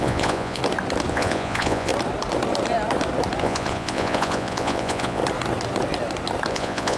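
Indistinct chatter of several voices at an outdoor sports ground, with many short clicks and knocks throughout.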